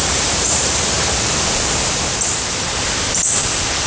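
Outdoor garden ambience: a steady hiss with a low rumble underneath, picked up by a camera-mounted shotgun microphone. A few short, very high chirps come through, the loudest about three and a half and four seconds in.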